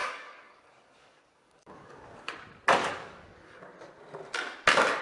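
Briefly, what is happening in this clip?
Skateboard flatground tricks on concrete.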